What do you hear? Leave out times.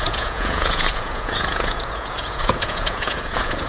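Outdoor ambience at a woodland bird feeder: a steady rushing background with scattered short, high chirps of small birds and frequent small taps and scratches.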